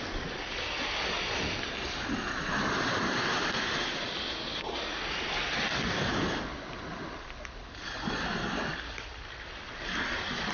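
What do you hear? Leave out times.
Small waves breaking and washing up a sandy beach.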